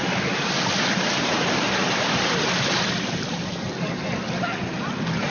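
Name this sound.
ocean waves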